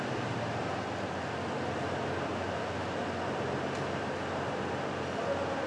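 Electric monorail hoist trolley travelling along its track, its drive running with a steady mechanical noise and no change in pace.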